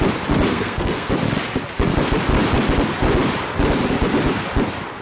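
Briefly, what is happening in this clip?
Daylight fireworks battery firing a rapid, dense stream of crackling bangs and reports.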